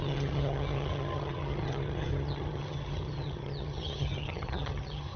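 Small motorbike engine idling steadily, with a few dull knocks as a plastic crate of seedlings is shifted on its rack. Birds chirp briefly in the middle.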